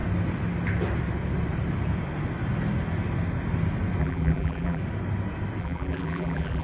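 Steady roadside traffic noise with a low engine hum from passing vehicles, and a brief click about half a second in.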